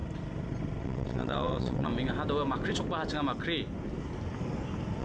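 Steady rumble of wind on the microphone and road noise from a moving vehicle. A voice speaks over it briefly at the start and again around the middle.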